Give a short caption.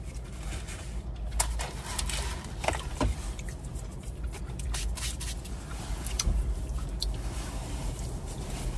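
Paper food wrappers crinkling and rustling as food is unwrapped and handled, with irregular scraping and crackling noises over a low steady hum of the car cabin.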